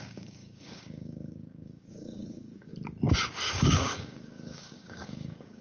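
Domestic cat purring close up while being stroked. A little past the middle come two loud brushing noises, about half a second apart.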